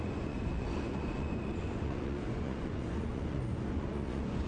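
New York City subway train pulling out of the station on the tunnel track: a loud, steady rumble of wheels on rail, with a thin high wheel squeal that fades out about one and a half seconds in.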